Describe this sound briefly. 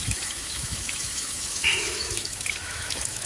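Tap water from a hose running through a boiler's plate heat exchanger and splashing steadily out onto paving stones, flushing black flakes of sludge out of the blocked plate.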